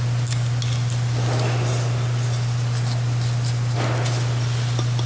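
A steady low hum with faint rustles and small clicks of handling at the altar, as a missal page is turned and the paten is handled.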